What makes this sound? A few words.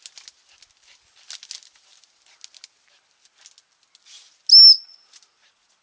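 dog whistle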